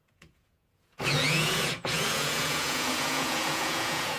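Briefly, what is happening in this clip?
Cordless drill-driver driving a long 6 x 120 mm carpentry screw into a thick timber block.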